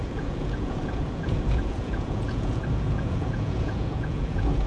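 Road and engine rumble inside a car's cabin while driving at about 50 km/h, with a faint regular tick about four times a second.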